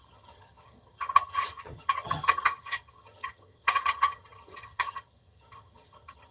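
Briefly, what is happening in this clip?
A metal wrench working the oil drain plug on the engine's sump as it is tightened: three bursts of light metallic clicking and clinking.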